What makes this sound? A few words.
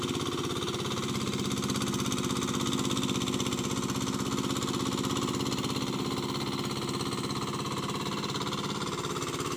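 tiller engine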